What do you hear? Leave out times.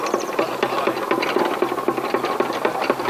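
A low rumbling noise.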